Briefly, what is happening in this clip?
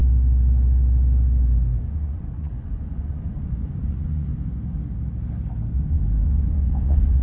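Car driving at road speed, heard from inside the cabin.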